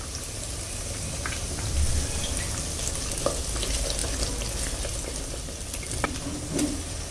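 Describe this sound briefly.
Onions and potato pieces frying in a clay pot, a steady sizzle.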